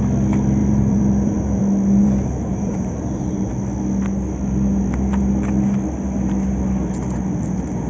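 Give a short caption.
A steady low engine hum over a low rumble, with a few faint ticks.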